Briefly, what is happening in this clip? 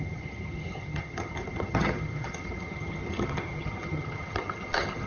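European badger crunching dry food.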